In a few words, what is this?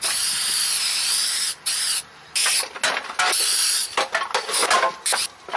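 spray can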